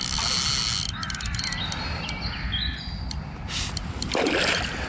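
Wind rumbling on the microphone, with scattered bird calls and one short, loud, noisy burst a little after four seconds in.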